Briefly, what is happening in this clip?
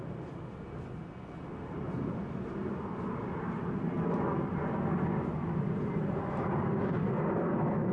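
City street traffic: a vehicle approaching and growing steadily louder over the background hum of the street.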